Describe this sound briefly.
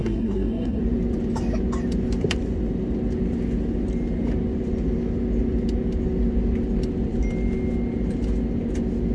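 Airbus A320neo cabin noise while taxiing at low engine power.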